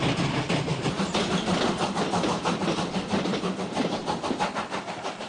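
Model train running on its track: rapid, even clicking of the wheels over the rail joints over a steady motor hum, slowly getting quieter.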